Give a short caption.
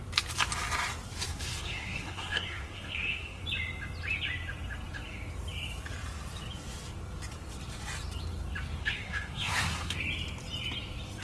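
Birds chirping and chattering in repeated bursts, with a few light knocks and a low steady hum underneath.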